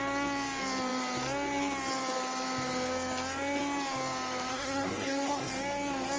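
Electric immersion hand blender running in a pot of tomato soup, puréeing it, with a steady motor whine whose pitch dips briefly now and then as it is worked through the soup.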